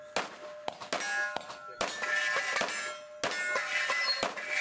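Rapid string of pistol shots, about eight, fired in a USPSA stage, with struck steel targets ringing between the shots.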